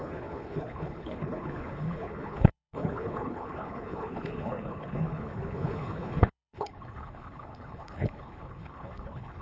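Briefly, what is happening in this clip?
Muffled underwater sound heard through a camera's waterproof housing.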